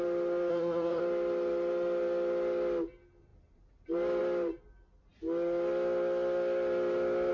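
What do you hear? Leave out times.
Steam locomotive whistle blown from the cab by pulling its overhead cord: a long blast, a short one.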